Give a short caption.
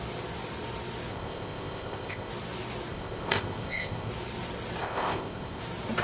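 Chicken sizzling steadily on a stovetop grill pan with a low hum underneath, and scattered sharp clinks and knocks of kitchenware and utensils.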